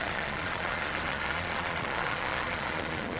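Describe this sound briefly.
Case IH Puma 155 tractor's six-cylinder diesel engine idling steadily, with a broad hiss over the engine note.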